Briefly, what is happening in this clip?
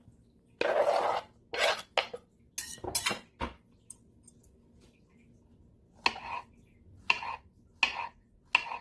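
Serrated knife slicing banana peppers on a plastic cutting board.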